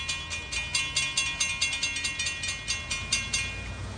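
Railroad crossing bell ringing fast and evenly, about five or six strokes a second, stopping about three and a half seconds in as the gates rise after the train has passed. A steady low rumble runs underneath and swells slightly near the end.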